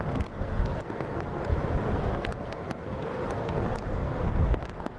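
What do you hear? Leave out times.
Heavy storm surf breaking against the pier, with strong wind gusting across the microphone and a few faint ticks.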